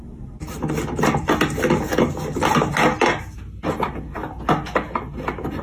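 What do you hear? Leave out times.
Light bulb being twisted into a ceiling light socket, its base grinding and clicking in the metal threads as a rapid, uneven run of clicks and squeaks.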